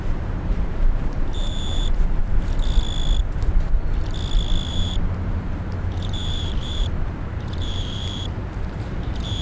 Mid-Town Belvedere, Baltimore, MD, 美国 - Barnes&Noble's Grasshopper
12 September 2016, 13:23